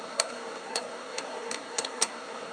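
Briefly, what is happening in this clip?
Wooden rolling pin rolling out a ball of bread dough on a silicone mat.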